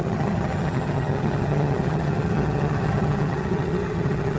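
Engine and drivetrain of a 1976 FBW bus running steadily while the bus drives along, heard from inside. A faint whine climbs slightly in pitch from about a second in.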